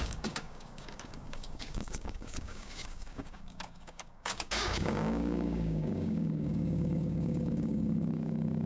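Knocks and clicks of the car door opening and someone getting in. About four and a half seconds in, the Mazda Miata's four-cylinder engine cranks and catches on a cold start, its revs briefly rising and falling, then it settles into a steady idle.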